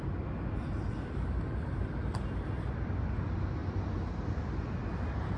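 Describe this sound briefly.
Steady low rumble of city traffic and outdoor noise in a parking lot.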